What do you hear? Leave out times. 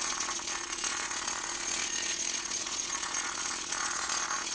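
Pneumatic planishing hammer running continuously on a dished steel knee cop, its rapid blows merging into one steady, loud sound.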